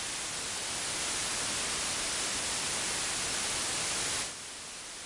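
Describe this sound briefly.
Analogue television static.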